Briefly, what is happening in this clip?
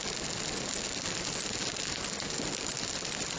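Fresh spruce boughs of a signal fire burning, with dense crackling and hissing.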